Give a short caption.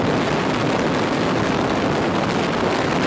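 Can-Am Spyder three-wheeled motorcycle riding along at road speed: steady engine running under heavy wind rush on the microphone.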